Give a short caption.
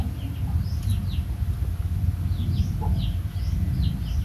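Background of many small birds chirping rapidly and continuously.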